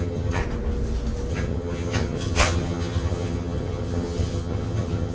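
A few light knocks and clicks of household items being handled and set down on cabinet shelves, the sharpest about two and a half seconds in, over a faint steady hum.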